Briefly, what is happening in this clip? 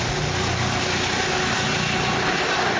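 Boeing-Sikorsky RAH-66 Comanche helicopter hovering low: a steady, loud rotor wash and turbine noise with a faint constant hum running through it.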